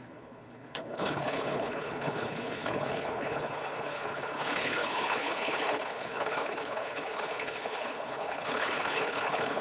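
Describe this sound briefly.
Drill press with a small twist bit cutting into copper.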